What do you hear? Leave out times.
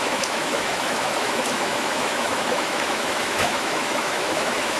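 Small stream flowing steadily over rocks, an even rushing of water, with a few scattered sharp clicks over it.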